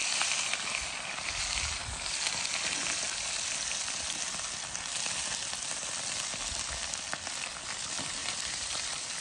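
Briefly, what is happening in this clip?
Thin beef rump steaks sizzling in hot oil in a steel frying pan as they are laid in one by one.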